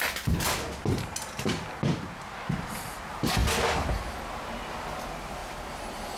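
Footsteps on a debris-strewn floor, a sharp knock about every half second, then a short scuffing noise near the middle and a faint steady hiss of room tone.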